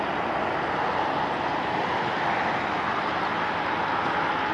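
Boeing 747-400 freighter's four jet engines at take-off power, a steady jet noise that grows slightly louder about a second in and then holds as the take-off roll gets under way.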